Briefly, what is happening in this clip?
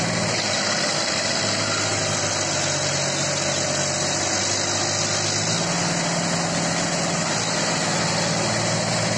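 Sonalika DI-35 RX tractor's diesel engine running under load while pulling a loaded trolley through mud.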